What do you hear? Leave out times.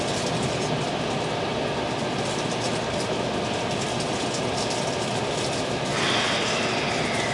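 Cabin noise inside an electric train slowing and standing at a station.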